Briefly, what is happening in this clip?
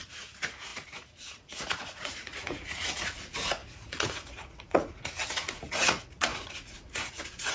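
Stiff black paper being folded, flexed and handled, with irregular rustles and short crisp snaps and taps.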